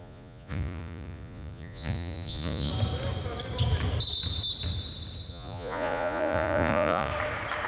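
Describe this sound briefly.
A basketball dribbled and bouncing on a wooden court in a large, mostly empty arena, with short high sneaker squeaks.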